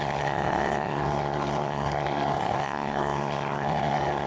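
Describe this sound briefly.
2017 Harley-Davidson Road Glide Special's Milwaukee-Eight 107 V-twin running at highway cruising speed through its exhaust, with wind rush.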